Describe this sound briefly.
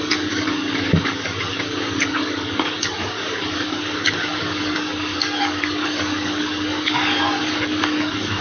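Close-up eating sounds: chewing and lip-smacking of rice and stir-fried water spinach eaten by hand, with many short, sharp mouth clicks scattered through it. A steady low hum runs underneath.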